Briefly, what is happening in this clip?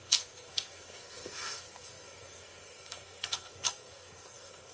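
A screwdriver driving a small screw into the side of an SSD mounting plate in a drive bay, heard as scattered, irregular light clicks and ticks.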